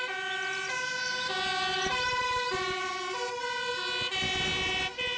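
Fire engine's two-tone siren sounding, switching back and forth between a low and a high note about every half second.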